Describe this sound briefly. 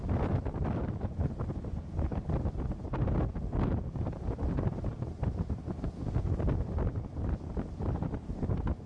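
Wind buffeting the microphone on the open bow of a small ferry under way, over the low rumble of its engine and the wash of the water.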